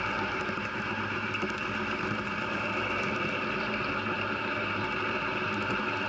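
Model train running steadily along the track as heard from a camera riding on it: an even motor-and-gear hum with several held tones over the rumble of wheels on rail.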